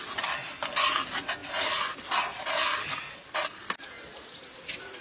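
A steel ladle scraping and stirring thick fish and pumpkin curry in an iron kadai: a run of short, rasping strokes that stops about three and a half seconds in.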